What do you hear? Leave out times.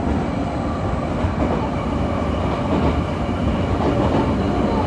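Odakyu 3000 series electric train running at speed, heard from inside the passenger car: a steady rumble of wheels on rail, with a held whine at times and occasional rail-joint knocks.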